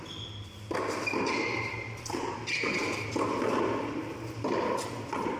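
A soft tennis ball being hit by hand in a bola-blanda frontón rally: several dull thumps as it strikes the wall and the concrete floor, each with a short echo.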